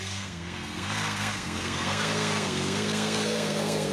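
Formula Offroad car's engine revving hard under load, its pitch wavering, with the tyres flinging sand and gravel; it gets louder about a second in as the car comes close.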